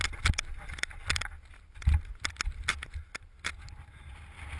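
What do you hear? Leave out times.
Mountain bike ridden over rough trail, heard through an action camera's microphone: low wind buffeting on the mic and rolling noise that rises and falls.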